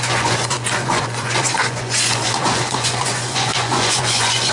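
Glossy pages of an album photobook and lyrics booklet being handled and turned: soft paper rustling with scattered light taps and clicks.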